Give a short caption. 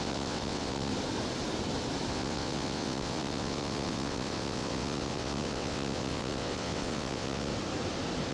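Muddy flash-flood water rushing down a rocky gully: a steady, loud rush of torrent noise.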